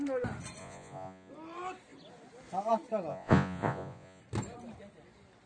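Men talking indistinctly while used tyres are being loaded onto a truck. About halfway through come two sharp knocks, a second apart.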